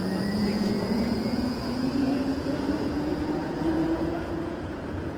Soundscapes > Urban
Sound of tram moving near a stop in Tampere. Recorded with Apple iPhone 15.
streetcar, tram, transport